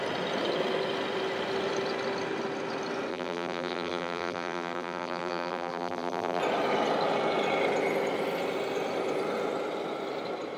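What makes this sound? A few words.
RC truck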